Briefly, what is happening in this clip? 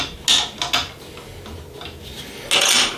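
Hands handling a 3D printer's bed and levelling hardware.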